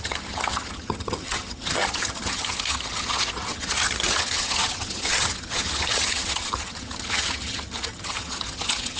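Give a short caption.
Plastic cling film crinkling and crackling as it is folded and pressed around a nori-wrapped rice sandwich.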